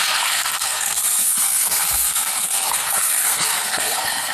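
Chunks of raw yak meat sizzling in hot oil and fried onions in a large aluminium pot, a steady hiss, with a few short knocks of the serving spoon.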